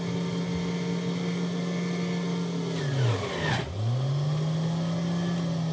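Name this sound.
juicer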